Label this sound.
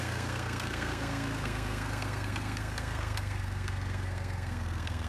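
ATV engine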